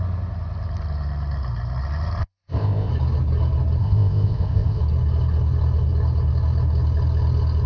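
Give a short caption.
Dodge Dakota R/T's 360 Magnum V8 revving up sharply and held at high revs in a burnout.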